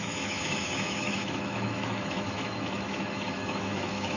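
Metal lathe running, a large spiral-fluted drill boring into a metal disc held in a four-jaw chuck: a steady machining noise with a low hum under it.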